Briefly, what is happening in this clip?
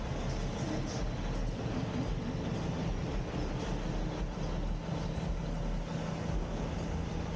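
Semi truck's diesel engine running steadily, a loud constant low drone, as the tractor-trailer rolls slowly past.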